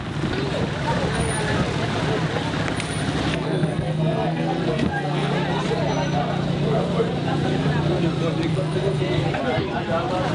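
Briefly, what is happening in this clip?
A vehicle engine running steadily, mixed with people's voices.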